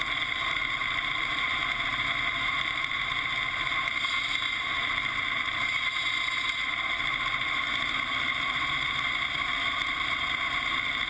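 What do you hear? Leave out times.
Timberjack 201 skidder's engine running steadily under load as it drives and tows, heard close beside its upright exhaust muffler.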